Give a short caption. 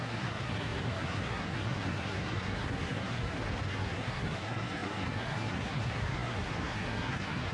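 Steady, even rushing noise of outdoor ambience, with no distinct events.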